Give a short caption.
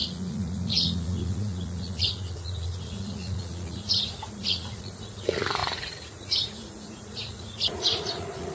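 A small bird chirping over and over.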